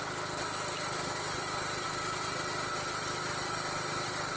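A small engine running steadily in the background, without change in speed or level.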